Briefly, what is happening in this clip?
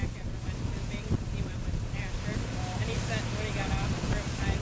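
Twin Evinrude outboard motors running steadily at speed on a boat towing tubes, with wind buffeting the microphone and the rush of the wake.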